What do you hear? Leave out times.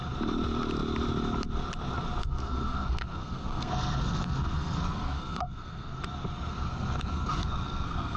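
Suzuki LTR 450 quad's single-cylinder four-stroke engine running hard on sand, its revs rising and falling with the throttle.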